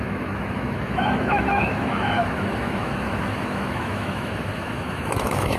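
Spotted dove's wings flapping in a quick run of sharp beats near the end, over a steady hum of traffic. A short bird call comes about a second in.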